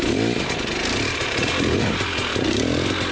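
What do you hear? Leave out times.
KTM 300 XC two-stroke dirt bike engine running at low revs.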